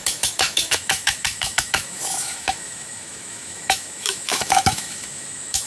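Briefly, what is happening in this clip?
Large knife blade shaving a thin bamboo arrow shaft, in bursts of quick, short scraping strokes that click sharply on the bamboo.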